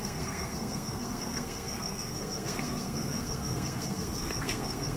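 A cricket chirping steadily: a faint, high pulsed note repeating about five times a second, over a low room hum.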